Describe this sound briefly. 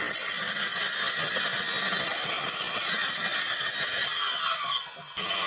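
Makita handheld circular saw running and cutting along a wooden slab, with a steady whine.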